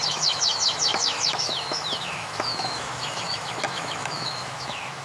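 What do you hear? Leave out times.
Songbirds singing faintly: repeated short, downward-sweeping chirps.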